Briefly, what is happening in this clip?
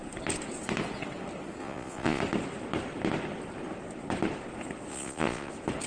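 Fireworks shells bursting in a long irregular series of sharp bangs, often two or three in quick succession.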